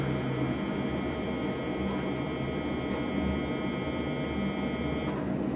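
Steady electrical hum of room equipment, with a few level tones and a faint hiss that drops away near the end.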